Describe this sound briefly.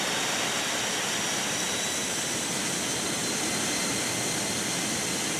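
Steady engine and rushing-air noise inside the cargo cabin of a military transport aircraft in flight.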